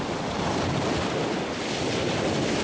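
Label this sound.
wind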